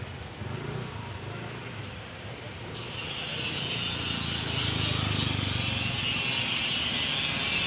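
Street traffic: the low rumble of car and motorcycle engines on the road, joined about two and a half seconds in by a steady high hiss as the sound grows louder.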